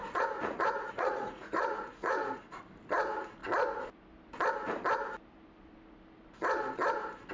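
A dog barking repeatedly, about two barks a second, in short runs. There is a pause of about a second some five and a half seconds in, before the barking resumes.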